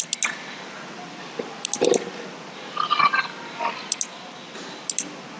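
Computer mouse button clicking in small quick runs: a few rapid clicks near the start, four more about one and a half seconds in, then two quick pairs later on.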